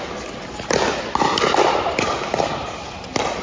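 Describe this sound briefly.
Pickleball paddles striking a hard plastic ball back and forth in a quick net exchange.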